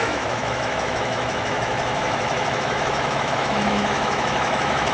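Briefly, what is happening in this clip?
A 2019 Pierce Arrow XT tower ladder fire truck's diesel engine runs loud and steady as the truck pulls out of the station, with a few short tones and air-brake sounds along the way.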